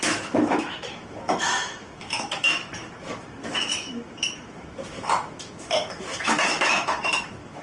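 Plastic Connect 4 counters clacking and clattering as a dog picks them up in her mouth and knocks them against the plastic game frame: a run of irregular short clicks.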